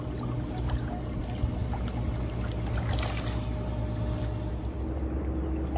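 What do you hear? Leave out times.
Water lapping and sloshing as a sea lion swims and rolls beside a boat's hull.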